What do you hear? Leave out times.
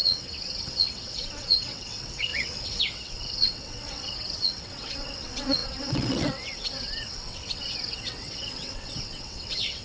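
Insects droning steadily at a high pitch, with many short, high chirps over the drone.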